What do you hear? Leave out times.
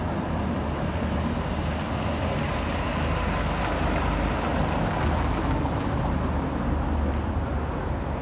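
City street traffic.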